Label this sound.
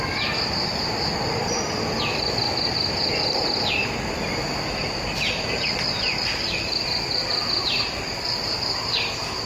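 insect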